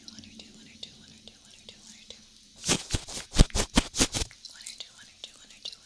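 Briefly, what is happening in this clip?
Close-miked ASMR trigger sounds.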